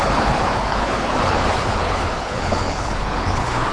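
Road traffic on a highway interchange: a loud, steady rush of passing vehicles with a deep rumble underneath.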